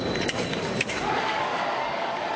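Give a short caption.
Indistinct voices and general murmur in a large hall.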